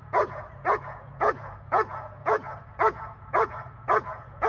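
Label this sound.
dog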